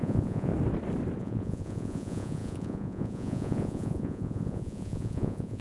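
Wind buffeting the camera's microphone: a loud, low rumble that eases off just before the end.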